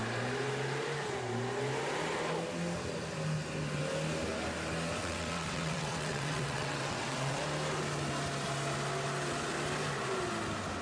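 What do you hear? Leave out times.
A lifted 4x4 off-roader's engine revving hard through deep mud and water, its pitch rising and falling with the throttle.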